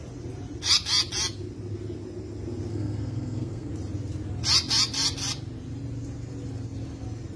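Male Asian paradise flycatcher calling: two bursts of three or four quick, high notes, about four seconds apart.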